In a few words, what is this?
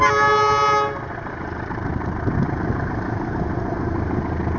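diesel locomotive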